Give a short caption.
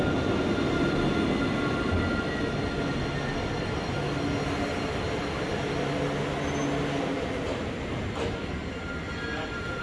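Alstom Citadis 403 tram running through the station.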